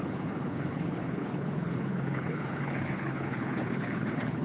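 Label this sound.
vehicle engine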